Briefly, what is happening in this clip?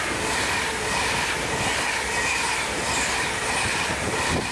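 Class 390 Pendolino electric train approaching and passing.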